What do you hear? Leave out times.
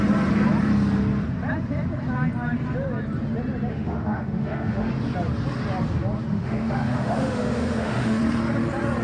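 Street stock race cars running around a dirt oval, engines droning steadily and swelling louder as the pack passes close, with voices mixed in.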